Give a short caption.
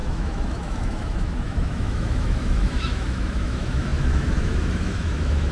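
City street traffic: cars driving through an intersection, a steady low rumble of engines and tyres.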